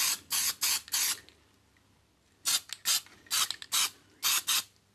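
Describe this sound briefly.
Aerosol spray can of etch primer being sprayed onto aluminium in a series of short hissing bursts.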